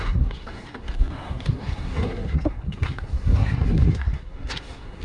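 Wind rumbling on the microphone, with irregular clicks, knocks and rustles of fishing gear being handled in an open car boot.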